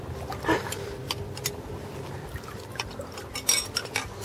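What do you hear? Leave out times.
Metal spoons clinking and scraping against bowls as people eat, in scattered short clicks.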